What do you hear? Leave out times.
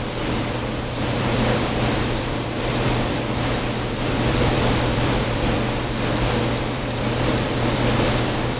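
Waltham 1890 six-size, 15-jewel pocket watch movement ticking steadily and rapidly as it runs.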